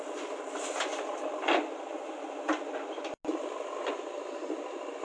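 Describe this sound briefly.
JCB backhoe loader digging dry soil: a steady machine noise with scattered knocks and scrapes from the bucket working the earth.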